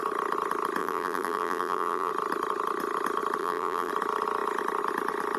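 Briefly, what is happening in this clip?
Stihl 070 two-stroke chainsaw ripping lengthwise through a log in freehand milling, held at high revs under load.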